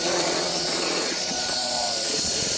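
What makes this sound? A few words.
hiss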